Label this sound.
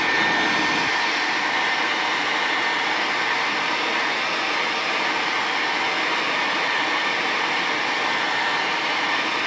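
hair dryer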